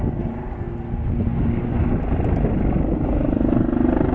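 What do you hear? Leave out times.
Two display helicopters flying overhead. Their rotors and turbines make a steady drone.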